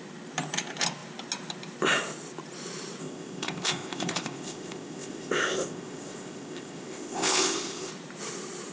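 Scattered light clicks and taps of a bent metal-rod bracket knocking against a metal aircraft frame as it is held up and test-fitted by hand. A softer rushing sound about seven and a half seconds in is the loudest moment.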